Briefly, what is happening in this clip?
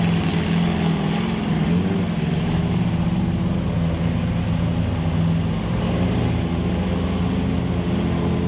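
Mega truck's engine running hard under load as it churns through deep mud.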